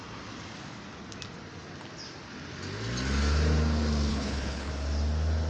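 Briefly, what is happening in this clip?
Outdoor background noise.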